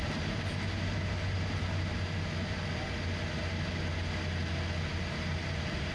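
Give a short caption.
Boeing 787-8 cabin noise during the takeoff roll: the Rolls-Royce Trent 1000 engines at takeoff power over a steady low rumble, heard from inside the cabin. A few steady whining tones sit above the rumble.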